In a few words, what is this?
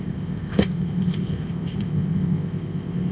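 snap ring pliers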